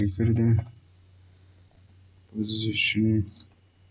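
A voice saying a few words in two short bursts, with computer keyboard typing clicks as code is entered.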